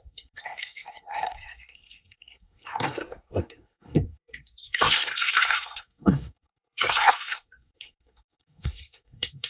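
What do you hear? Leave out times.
Mirin and sake poured from bottles into a plastic measuring jug and a pan, gurgling and splashing in several separate pours.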